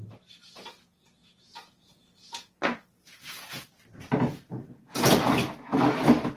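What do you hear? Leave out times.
Jointer plane being pushed in repeated strokes along a cherry board, the iron shaving the wood as the flattened stock is smoothed. A few separate clicks and knocks come first.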